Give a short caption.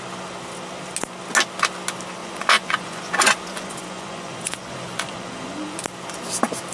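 Small wire cutters snipping and clicking as the insulation is stripped off the ends of speaker wire.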